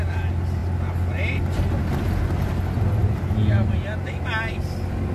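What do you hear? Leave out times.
Mercedes-Benz 1218 truck's diesel engine droning steadily, heard from inside the cab while cruising.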